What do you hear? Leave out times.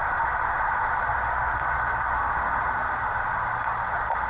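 Shortwave band noise from an 8-band QRP SDR transceiver's small built-in speaker as it is tuned down the 20 m amateur band in upper sideband: a steady, narrow-sounding hiss with a few faint clicks.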